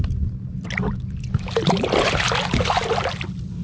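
Water splashing and trickling at a kayak, strongest for about two seconds midway, over a steady low hum.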